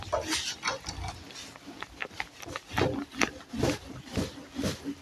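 A cloth wiping a whiteboard in back-and-forth strokes, a rubbing swish with each stroke. The strokes are lighter at first and stronger from about halfway on, at roughly two a second.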